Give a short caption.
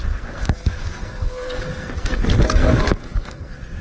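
Mountain bike riding fast down a dirt forest trail: wind buffeting the microphone over the rumble and crackle of the tyres on the dirt and the bike rattling.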